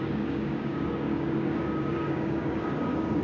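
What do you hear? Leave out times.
Ford Fusion Energi Special Service plug-in hybrid sedan driving slowly.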